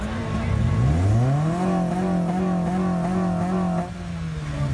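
A modified car's engine revved twice in place: a short rise that falls back, then a second rise held steady at high revs for about two seconds before dropping off about four seconds in.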